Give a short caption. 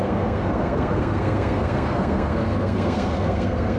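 Diesel-hauled intercity passenger coaches rolling past at steady speed, their wheels running on the rails.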